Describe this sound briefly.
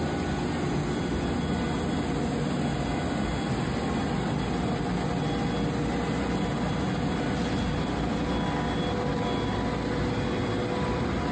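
Steady hum and whir of industrial machinery running, with faint steady tones over an even low rumble.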